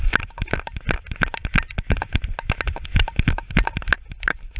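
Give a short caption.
Action camera strapped to a running dog's harness, rattling and knocking with every stride: a fast, irregular stream of clicks and low thuds from the mount and the dog's footfalls.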